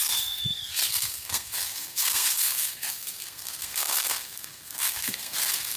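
Dry leaf litter rustling and crunching in irregular bursts as it is brushed aside by hand and trodden on. A thin steady high tone stops about half a second in.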